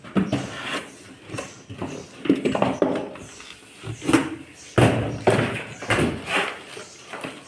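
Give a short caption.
Cardboard box inserts and plastic wrapping being handled as a wall fan's parts are lifted out of the box: irregular rustling, crinkling and scraping with short knocks.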